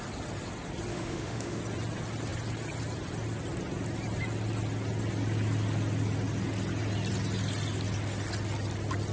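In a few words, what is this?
shoreline water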